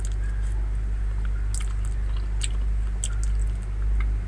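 Close-up mouth sounds of a man biting and chewing soft durian flesh: scattered wet smacks and clicks of the lips. These sit over a steady low rumble.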